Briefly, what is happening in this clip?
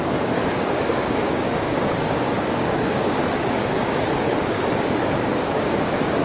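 Running water, a steady even rushing like a stream or small waterfall.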